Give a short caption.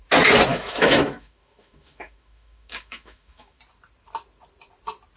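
Clicking, rattling and knocking of a screwdriver against the metal and plastic parts of a dehumidifier's blower fan housing as it is taken apart, in short scattered bursts.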